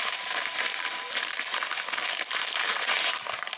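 Packaging crinkling as it is handled: a small white bag rustled and crumpled in the hands, an irregular run of dense crackles that thins out near the end.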